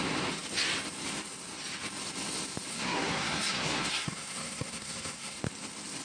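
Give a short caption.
Electric arc welding on steel fence bars.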